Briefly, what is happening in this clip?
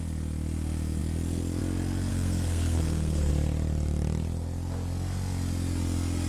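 A 2008 Yamaha Raptor 350 quad's single-cylinder four-stroke engine revving up and down over and over.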